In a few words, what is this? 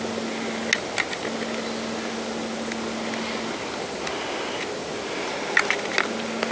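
ambience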